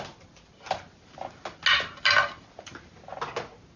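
Objects being handled and set down on a wooden tabletop: two sharp knocks about halfway through, half a second apart, among faint ticks and rustles.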